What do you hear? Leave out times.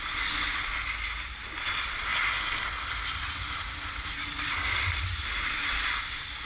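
Snowboard sliding and carving over groomed snow: a rough scraping hiss that swells and fades with each turn, with wind buffeting the microphone in low gusts.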